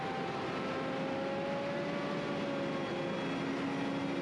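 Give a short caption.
Farm machinery running steadily, a diesel tractor engine and forage harvesting equipment, with a continuous hum whose pitch drifts slightly.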